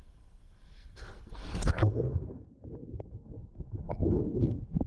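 A man taking a few sharp breaths, then a loud splash as he plunges into cold lake water about a second in. After that the sound is heard from underwater: muffled rumbling and bubbling with scattered knocks.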